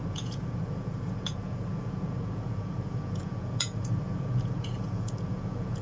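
Metal fork and spoon clinking and scraping against a ceramic plate while twirling instant noodles: a scattering of short clinks over a steady low hum.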